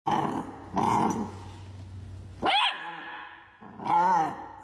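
A puppy growling and barking. It opens with two rough growls, then gives a few higher, yelping barks.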